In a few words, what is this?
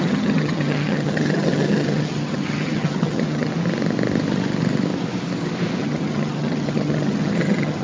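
cat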